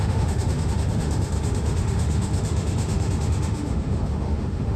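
Small engine running steadily with a fast, even beat over a low rumble.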